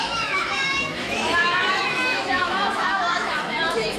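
Many children chattering and talking over one another at once in a large hall, with no single voice standing out.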